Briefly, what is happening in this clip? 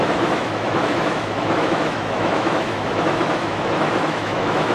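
Electric-locomotive-hauled JR Freight container train crossing a steel girder railway bridge.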